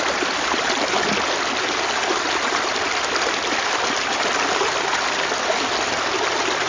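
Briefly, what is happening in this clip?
Stream water pouring over rocks in a small cascade, a steady splashing and gurgling that never lets up.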